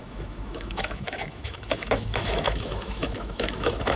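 Fingers picking and scratching at the flap of a cardboard box, a scatter of small clicks and scrapes that grows busier in the second half.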